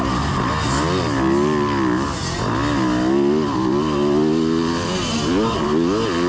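Yamaha YZ250F four-stroke single-cylinder motocross engine, heard from on the bike, revving hard under throttle. Its pitch climbs and drops again about once a second as the rider works the throttle and gears around the dirt track.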